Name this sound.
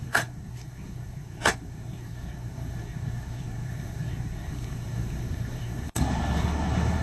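chopping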